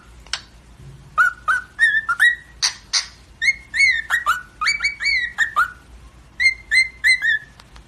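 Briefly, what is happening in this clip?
Parrot whistling a tune in short, clear notes, in quick phrases that rise and fall.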